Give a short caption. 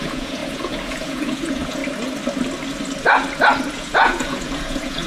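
Water running and trickling at an outdoor tap where pots are being washed.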